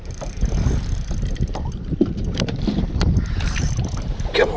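Wind buffeting the microphone, with water lapping against a small boat's hull and scattered light clicks.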